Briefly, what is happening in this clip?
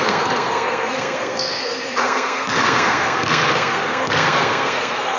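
Basketball bouncing on a hardwood gym floor during shooting practice.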